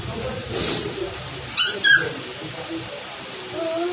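A young child's two short, high-pitched squeals in quick succession about two seconds in, during energetic play.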